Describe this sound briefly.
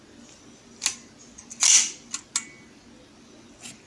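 Colt 1911 pistol with a .22 LR conversion unit being handled: a string of sharp metallic clicks and clacks from its magazine and action.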